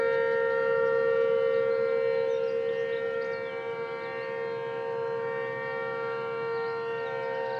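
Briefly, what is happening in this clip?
Several outdoor warning sirens sounding together in a test, a mix of Federal Signal 2001-SRNB and ACA Screamer and Banshee 115 units.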